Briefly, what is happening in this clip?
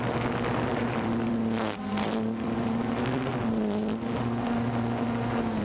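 Multirotor drone's electric motors and propellers humming steadily, heard through the onboard camera.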